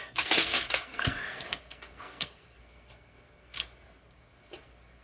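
Small clicks and soft rustling of jewelry being handled, a cluster of them in the first two seconds, then a few scattered light ticks.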